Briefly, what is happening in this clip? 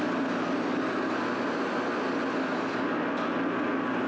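Steady loud drone of a powder-coating booth's extraction fans, with the hiss of an electrostatic powder spray gun spraying powder coat.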